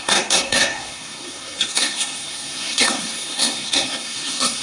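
A few ringing metal clinks of a perforated steel ladle against a steel plate as spice powders are scraped into the pot. Then the ladle scrapes and stirs in a pressure cooker while the onion-tomato masala sizzles in oil, being fried until the oil separates.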